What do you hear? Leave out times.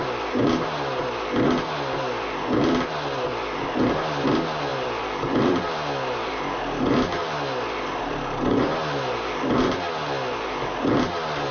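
Suzuki RM two-stroke single-cylinder engine running with the expansion pipe on but no silencer fitted.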